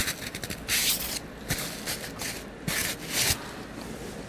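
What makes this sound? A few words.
paper napkin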